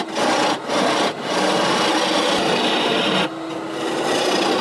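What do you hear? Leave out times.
Gouge cutting the face of a spinning piece of wood on a lathe, peeling off shavings with a steady scraping hiss.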